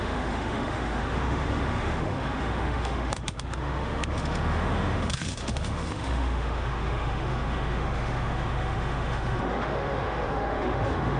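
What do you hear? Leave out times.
Truck engine running steadily while the truck's wheel rolls onto plastic children's toys, with several short bursts of cracking and crunching as the toys break under the tyre.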